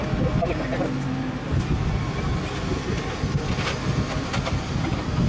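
Mobile crane's engine running as it swings a suspended modular-home section, with wind buffeting the microphone.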